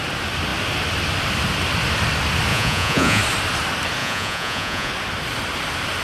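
Steady background hiss, with one brief, slightly louder sound about three seconds in.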